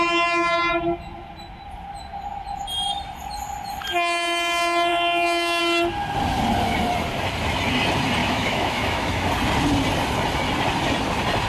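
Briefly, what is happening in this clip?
WAP-7 electric locomotive hauling a Humsafar Express sounds two long horn blasts as it approaches.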